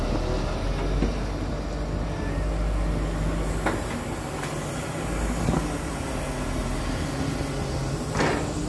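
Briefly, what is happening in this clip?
JCB tracked excavator's diesel engine running steadily under hydraulic load.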